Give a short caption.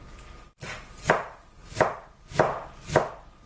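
Kitchen knife chopping shredded iceberg lettuce on a wooden cutting board.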